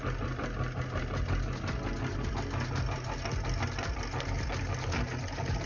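Electric meat grinder running steadily with an empty hopper, its motor humming and the steel auger turning with a fast, continuous rattle.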